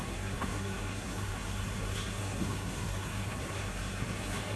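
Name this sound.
room hum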